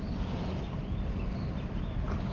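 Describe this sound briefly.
Steady low rumble of boat engines mixed with water noise, with wind buffeting the microphone.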